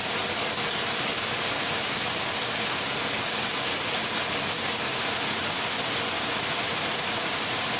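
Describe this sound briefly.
Chicken wings deep-frying in hot oil: a steady sizzle.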